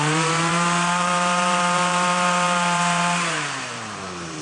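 Robin 26cc brush cutter engine revved up to high speed, held there steadily for about three seconds, then throttled back so the pitch falls to idle about four seconds in. It is running smoothly on test, a sign of a used machine in good order.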